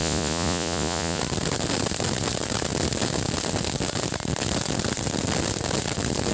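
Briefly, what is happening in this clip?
Anar (cone fountain firework) spraying sparks.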